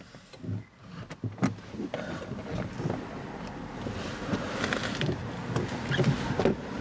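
Handling noises inside a parked car as the front passenger gets out: scattered clicks and rustling, and outside street noise growing louder. One sharp knock about six and a half seconds in is the loudest sound.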